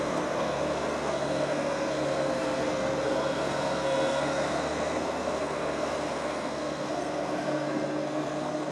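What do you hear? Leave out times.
Timberpro TF840B forwarder's diesel engine running steadily under load as its crane and grapple work.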